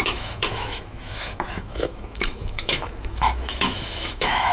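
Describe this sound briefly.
Fork and spoon clinking and scraping against a stainless steel plate in many sharp, irregular clicks, with chewing and other close-up mouth sounds of eating between them.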